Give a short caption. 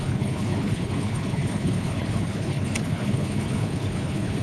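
Steady low rumble of jet airliners' engines as they taxi close by, easing slightly over the time.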